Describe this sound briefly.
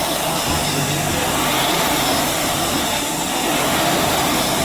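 Air-resistance rowing machine's fan flywheel whooshing with each stroke.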